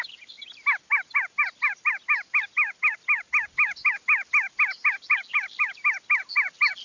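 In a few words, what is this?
partridge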